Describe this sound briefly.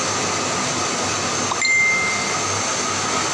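Hose-fed pet grooming blow dryer running steadily, a loud even rush of air with a high whine, as its nozzle is worked through a long-haired cat's fur.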